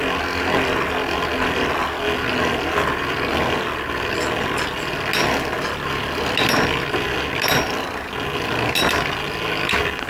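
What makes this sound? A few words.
spinning top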